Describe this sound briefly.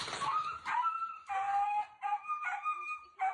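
A husky-type dog's vocal outburst.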